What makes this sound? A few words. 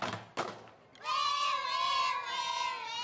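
children shouting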